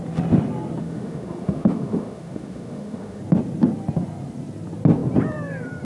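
Aerial fireworks shells bursting: sharp bangs about two, three and a half, four and five seconds in, with smaller pops between them.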